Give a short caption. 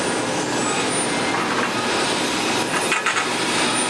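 Steady, loud industrial noise of a steelworks ladle furnace bay, the furnace and plant running without a break.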